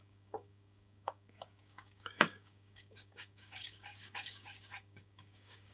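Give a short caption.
Small handling noises at a workbench: light clicks, taps and scrapes as a wooden stick works five-minute epoxy into the break of a model glider wing.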